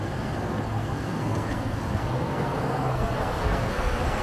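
Surf washing and breaking on the shore with wind on the microphone, under a steady low hum.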